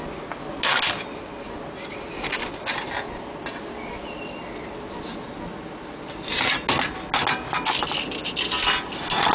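Metal parts being handled, clicking and clattering: one sharp clatter about half a second in, a couple of light clicks soon after, then a busy run of rattling clicks for about three seconds near the end.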